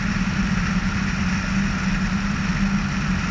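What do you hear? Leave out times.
Piper PA-18-150 Super Cub's four-cylinder Lycoming engine and propeller droning steadily in flight, with an even low hum and no change in power.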